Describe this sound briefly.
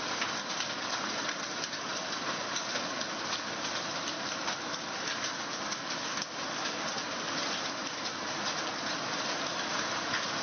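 Heavy rain pouring down in a steady, unbroken downpour, a dense hiss of countless drops striking leaves and surfaces.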